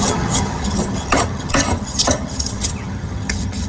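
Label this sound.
spray bottle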